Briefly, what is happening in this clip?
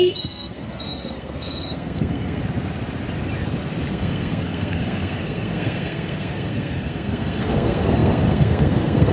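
Wind buffeting the microphone and road noise from a moving motorbike.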